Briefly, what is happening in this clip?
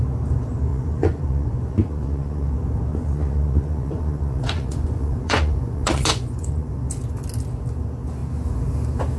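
Steady low room hum, with a few light clicks and knocks from handling a paintbrush and paint jars.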